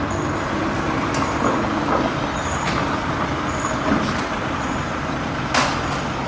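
A vehicle engine running steadily, with a faint short high chirp repeating about once a second. Two sharp clacks come near the end.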